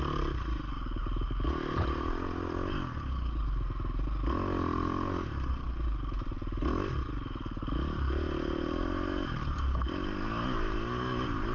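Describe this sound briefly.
2020 Husqvarna FC 350 four-stroke single-cylinder dirt bike engine revving up and down again and again as the throttle is worked on the trail, with rattling and clatter from the bike over rough ground.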